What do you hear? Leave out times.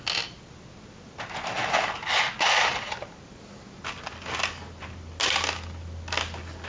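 Plastic building bricks and Technic-style parts being handled and fitted together: irregular bursts of small clicks, snaps and rattling of loose pieces with short quiet gaps.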